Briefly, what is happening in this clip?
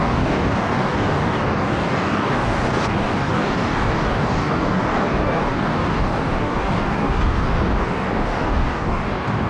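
Ocean surf breaking on a rock platform and washing against a tidal rock pool: a steady, rushing wash of waves, with wind rumbling on the microphone.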